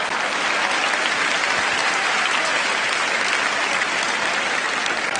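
Large audience applauding a comedy punchline, a dense, steady wash of clapping that eases slightly near the end.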